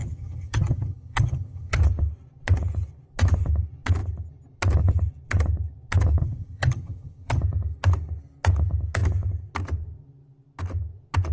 210915 0033 retrokeys ОрельБК-08 ZX
Vintage keyboard "Орель БК-08" (ZXspectrum replica). Recorder - DR100mk3